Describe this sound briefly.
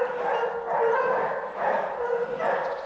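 A pack of scent hounds in full cry, baying with many overlapping calls as they chase wild boar.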